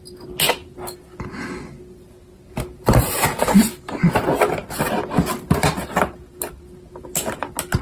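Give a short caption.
Irregular clicks, taps and rustling scrapes of a plastic action figure and its cardboard packaging being handled, as the toy is worked free of its box insert.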